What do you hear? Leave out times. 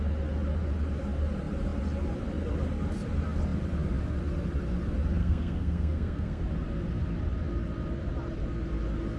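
Road traffic running beside the walker.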